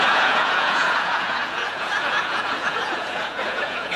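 Live audience laughing at a joke: a crowd's laughter that breaks out suddenly, loudest at first, then slowly eases off.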